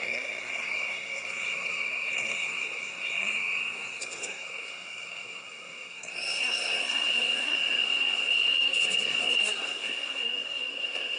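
Handheld electric mixer whipping cream in a stainless steel bowl: a steady motor whine that steps up in pitch and gets louder a little past halfway as the mixer goes to a higher speed.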